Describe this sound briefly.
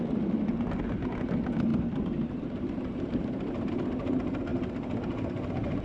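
Live-steam miniature steam locomotive running on its track with a steady rumble and clatter of wheels on rail.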